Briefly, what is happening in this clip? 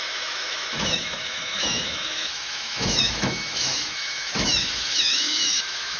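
Electric motors of a humanoid robot whining in short glides that dip and rise as its joints move, over a steady hiss and high tone, with several dull thumps.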